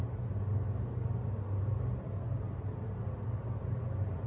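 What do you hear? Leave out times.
MEI submersible hydraulic elevator car descending between floors, heard inside the cab.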